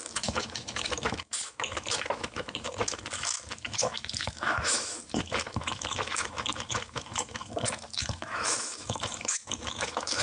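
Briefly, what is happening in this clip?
Close-miked eating sounds: crunchy chewing and biting.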